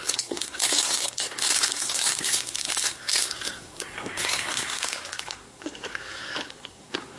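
Plastic chocolate-bar wrapper crinkling and rustling as it is handled, in dense irregular crackles that die down about five and a half seconds in.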